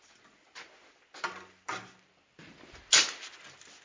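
A few short scuffing and rubbing noises. The loudest comes about three seconds in.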